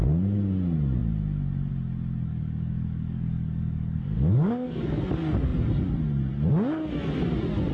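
Porsche 997 GT3 flat-six firing up through an AEPerformance aftermarket exhaust. It flares in revs on starting and settles to a steady idle, then is blipped twice, a sharp rev rising and falling back each time, about four and six seconds in.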